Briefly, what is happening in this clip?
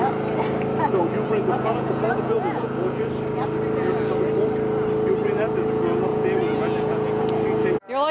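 A small engine running steadily at an even speed, with background voices over it.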